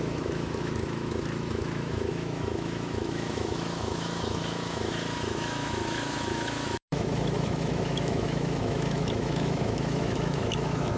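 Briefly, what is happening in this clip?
Snapper riding mower's 6.5-horsepower single-cylinder engine running at a steady speed.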